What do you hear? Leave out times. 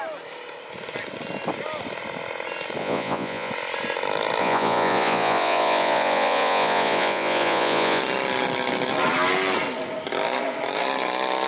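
Engine and propeller of a radio-controlled Extra 330 SC aerobatic model plane in flight, its pitch rising and falling continuously as it manoeuvres.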